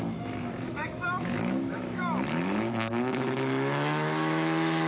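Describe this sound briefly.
Car engines revved hard while parked.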